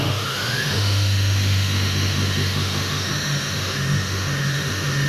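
Milwaukee angle grinder running with a polishing pad pressed on the wet stone countertop, wet-polishing out a surface scratch. A whine rises over the first second, then the tool runs steadily.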